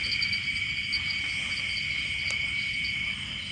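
Crickets and other night insects chirring steadily in several high pitches, one a fast pulsing trill; one of the lower-pitched choruses stops about three-quarters of the way through. A single sharp click sounds about two seconds in.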